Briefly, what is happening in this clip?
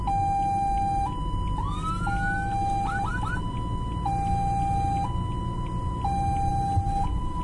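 Ambulance siren on a steady hi-lo two-tone cycle, switching back and forth between a higher and a lower note, over a steady vehicle rumble.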